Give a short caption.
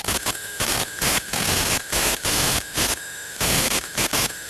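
Small cutoff wheel on a handheld grinder cutting a hole in a hard stainless steel exhaust pipe.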